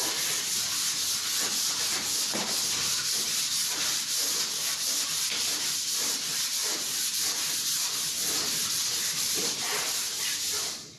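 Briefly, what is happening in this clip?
A chalkboard being erased, rubbed in quick repeated back-and-forth strokes.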